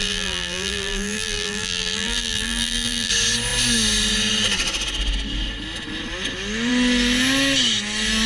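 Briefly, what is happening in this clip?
Ski-Doo Summit XP snowmobile's two-stroke engine, fitted with a homemade turbo kit, revving up and down repeatedly as it rides through deep powder snow.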